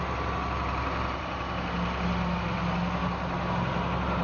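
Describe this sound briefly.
A John Deere 8430 tractor's six-cylinder turbo diesel engine running steadily at idle.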